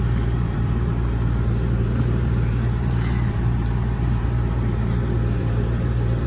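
A steady low hum with a faint hiss over it: a motor-driven appliance running without change.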